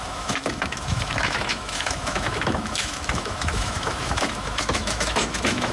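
Lumps of coal clattering as they are tipped from a metal bucket into a steam locomotive's steel coal bunker: a rapid, irregular run of hard knocks and rattles over a low rumble of sliding coal.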